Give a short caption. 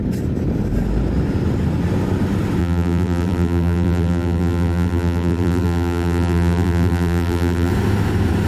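Heavy dump truck's diesel engine running steadily, a low constant drone.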